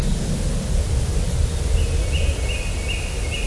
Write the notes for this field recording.
Listening for 48 minutes in the forest exactly 10 miles due North of my house, for a friend's project, writing about what I heard as I sat there. The long rhythm of planes passing, the bustle of pheasants, the density of the air on a damp spring day with sunlight in the woods.